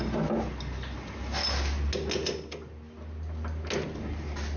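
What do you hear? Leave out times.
Metal-on-metal clinks and clanks of a lathe's three-jaw chuck being worked by hand with the chuck key, with a few sharp strikes that ring on, and a steel shaft being handled over the chip tray.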